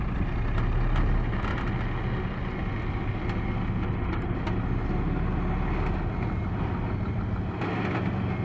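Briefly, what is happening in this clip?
Loaded dump truck's diesel engine running, growing steadily louder.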